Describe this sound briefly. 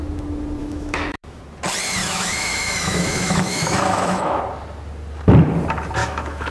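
Cordless drill with a 15/16-inch spade bit boring holes through a plastic bucket lid, the motor whine wavering up and down as the bit bites and breaks through.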